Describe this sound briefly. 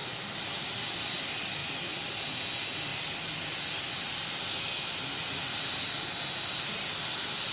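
Aircraft turbine engine running steadily and loud, a high whine over a dull rumble.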